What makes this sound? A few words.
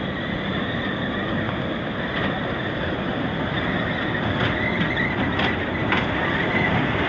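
amusement ride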